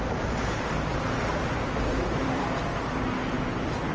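Steady road traffic noise: an even wash of engine and tyre sound with no single vehicle standing out.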